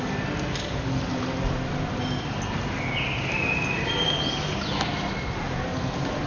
Carrer de Joan Blanques, Barcelona, España - Rain18042020BCNLockdown
Raw field recording made from the window during the COVID-19 Lockdown. Rain and sounds from the city streets and the neighbours. Recorded using a Zoom H2n.
Catalunya, España